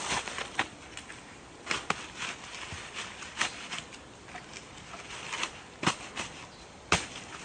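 Irregular crunching footsteps through long dry grass and dead twigs, with scattered sharp snaps and knocks of dead wood. Two louder cracks come about two-thirds of the way through.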